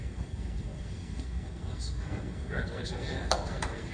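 Steady low rumble of room noise in a hall. Faint murmured voices and a few sharp clicks come in during the last second or so.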